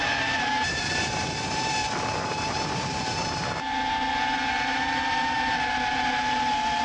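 FPV quadcopter's motors and propellers whining steadily in flight, heard from a camera mounted on the drone, with abrupt changes in tone about a second in and again at about four seconds.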